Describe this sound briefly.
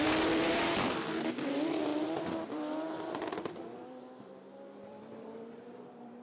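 Drag race cars, one a white Fox-body Ford Mustang, launching and accelerating hard down the strip, engine pitch climbing and dropping back with each gear shift as they pull away and fade.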